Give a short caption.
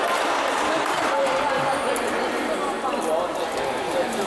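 Background voices and a few ball bounces on the wooden floor of a sports hall.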